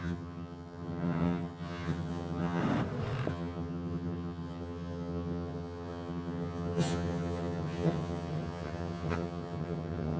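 Honeybees buzzing steadily around an open hive, with a few sharp clicks; the loudest click comes about seven seconds in.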